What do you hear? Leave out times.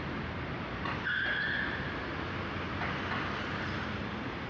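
Steady hum of road traffic and station ambience.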